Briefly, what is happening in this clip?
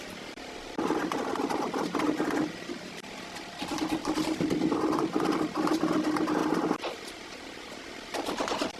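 Ceramic wall tiles being pressed and rubbed back and forth into cement mortar by hand.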